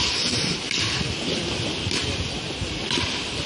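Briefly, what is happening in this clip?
Paddle rackets hitting a small ball back and forth in a rally.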